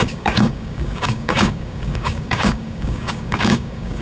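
Playing cards dealt one at a time from two packets onto a cloth mat. There is a light snap about once a second, with fainter card ticks between.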